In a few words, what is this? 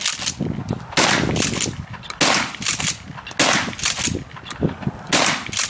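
shotgun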